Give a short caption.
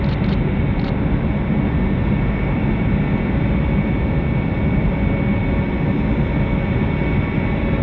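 Twin General Electric TF34 turbofan engines of A-10 Thunderbolt II jets running at taxi power: a steady high whine over jet rush.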